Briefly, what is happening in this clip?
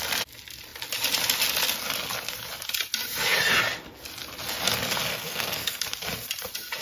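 Hands crushing and crumbling chalk blocks and powder, an irregular crunching and crackling with louder squeezes now and then.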